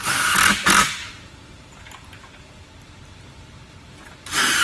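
Cordless drill with a No. 3 Pozi-Drive tip driving 7 x 50 mm confirmat screws into a melamine cabinet panel, in two runs of about a second each: the first shortly after the start, the second near the end.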